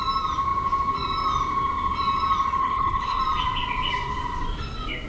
Jardin des Plantes, Caen, France - Here and there at the same place.
Inside the botanical garden, trying to be alone, recorded with the eyes closed.
11 September